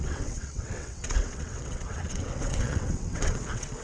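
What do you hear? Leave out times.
Mountain bike rolling fast down a dirt trail: steady tyre and trail noise with a low rumble of wind on the camera microphone, and a few sharp clatters from the bike as it goes over bumps.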